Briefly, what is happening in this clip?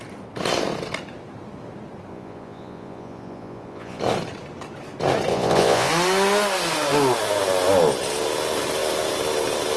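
A few knocks of handling.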